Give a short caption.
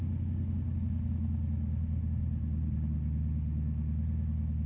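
2018 Camaro SS's 6.2-litre V8 starting up.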